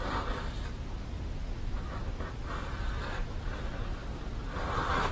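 A sheet of thick paper rustling and being sliced by a freshly sharpened kitchen knife, in a paper-cutting test of the edge: three short papery swishes, the last the loudest.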